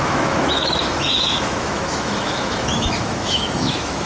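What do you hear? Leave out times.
Giant schnauzers, a puppy and an adult, giving short yips and barks as they tug at a cloth in play.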